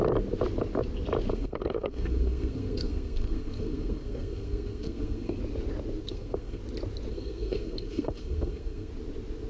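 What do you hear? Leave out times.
African grey parrot crunching and nibbling a biscuit with its beak.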